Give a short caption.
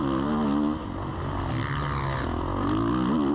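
Motocross bike engine heard from on board while riding a dirt track, its revs climbing and dropping over and over as the rider accelerates, shifts and backs off for turns and jumps.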